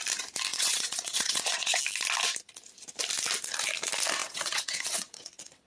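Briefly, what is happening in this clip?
Wrapper of a Magic: The Gathering Strixhaven set booster pack being torn open and crinkled.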